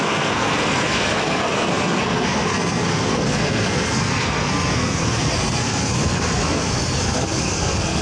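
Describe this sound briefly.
Boeing 757 jet engines at takeoff power during the takeoff roll and liftoff.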